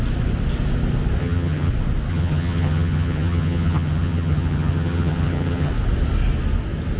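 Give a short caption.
Steady road traffic rumble from cars and other vehicles running along a busy street.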